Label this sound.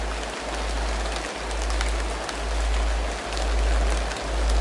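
ambient soundscape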